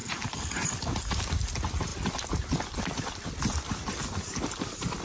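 Hooves of a ridden horse clip-clopping on a dry dirt trail, several irregular hoofbeats a second.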